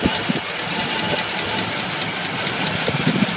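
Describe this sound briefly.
1979 Chevrolet K10 pickup's engine running steadily, heard close up in the open engine bay. A steady hiss runs throughout.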